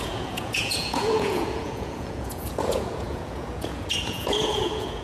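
Tennis rally on a hard court: a series of sharp pops as the ball is struck by the rackets and bounces on the court, about five in all.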